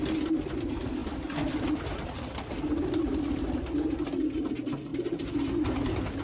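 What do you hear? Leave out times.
Racing pigeons cooing steadily in their loft, many birds overlapping in a continuous low murmur.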